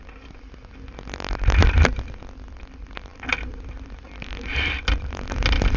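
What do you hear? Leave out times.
Wind buffeting the microphone and water rushing past the hull of a Thistle sailing dinghy under way, with scattered knocks and clicks of rigging, fittings and crew moving about the boat.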